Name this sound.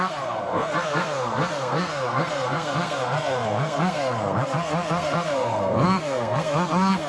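RC car engine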